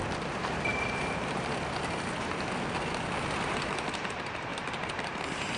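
Steady road noise of a car driving, heard from inside the cabin: even tyre and engine noise.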